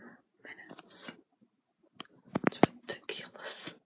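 A person whispering in short breathy phrases, with a few sharp clicks about two and a half seconds in.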